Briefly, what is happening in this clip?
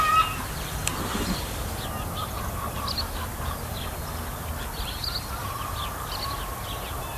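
Chickens clucking in short calls, on and off, over a steady low background rumble.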